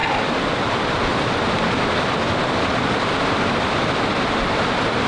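Steady rush of fast-flowing water, with a faint click near the end.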